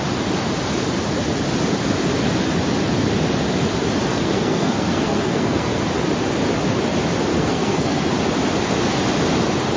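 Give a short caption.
Ocean surf breaking and washing over a sandy, rocky shore: a steady, continuous rush of waves.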